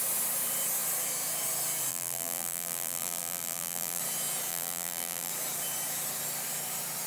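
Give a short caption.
Wood-Mizer LT40 portable band sawmill running, its engine driving the band blade through a Douglas fir piling: a steady, loud hiss of the cut over the engine.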